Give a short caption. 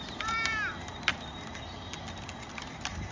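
A battery-powered ride-on toy Jeep towing a folding wagon across asphalt: a steady rumble of plastic wheels rolling, with many scattered rattles and clicks.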